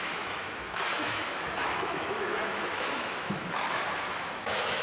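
Ice hockey play in a rink: three sharp knocks about one, nearly four and nearly five seconds in, the last the loudest, each ringing out in the large hall.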